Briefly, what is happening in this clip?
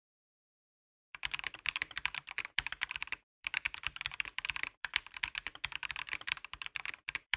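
Typing on a Newmen GM326 hotswap 75% mechanical keyboard with Jixian red switches, greased stabilizers and thick XDA PBT keycaps. Fast runs of key clacks come in several stretches, broken by brief silent gaps.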